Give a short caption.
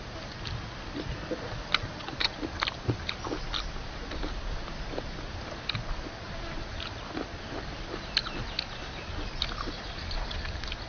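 A person biting and chewing braised chicken off the bone, with irregular sharp mouth clicks and smacks.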